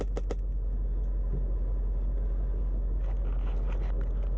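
Humvee's V8 diesel engine running, a steady low rumble heard from inside the vehicle. A quick run of about four sharp clicks comes right at the start.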